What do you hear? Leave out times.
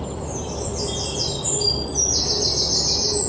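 Small birds chirping and calling in a mix of short high notes and whistles.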